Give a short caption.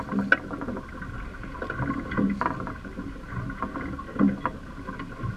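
Small boat afloat on choppy sea: water slapping and knocking irregularly against the hull over a steady hum.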